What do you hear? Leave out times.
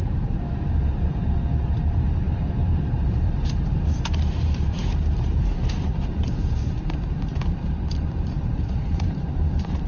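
Car driving at road speed, heard from inside the cabin: a steady low rumble of tyres and engine with scattered light ticks.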